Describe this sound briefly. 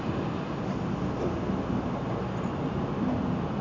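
Apple bin wet-dumper line running: a steady din of conveyor machinery and water churning in the flume tank.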